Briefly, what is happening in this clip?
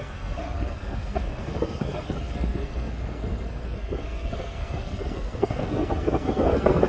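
Ride noise from a golf cart moving along a cart path, with wind on the microphone.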